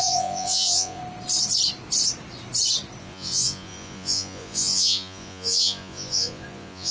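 Sparrow chicks in a nest box giving short, high, repeated begging chirps, about two a second, as an adult feeds them at the entrance hole.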